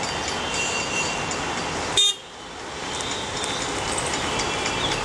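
Steady city traffic noise with vehicle horns tooting. Just after one and a half seconds in there is a brief loud click, the sound drops away abruptly, and it fades back up over the next couple of seconds.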